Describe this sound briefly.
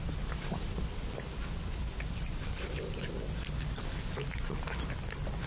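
Kitten licking and chewing a small morsel from a person's palm: faint, irregular little wet clicks and smacks.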